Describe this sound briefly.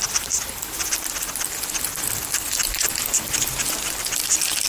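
A hedgehog foraging in grass: dense crackling, rustling and crunching as it noses through the grass and eats.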